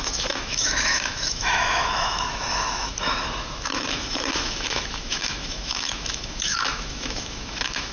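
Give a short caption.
Chewing and crunching of fried chicken wings.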